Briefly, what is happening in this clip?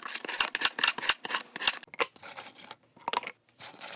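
Large kitchen knife chopping frozen banana on a plastic cutting board.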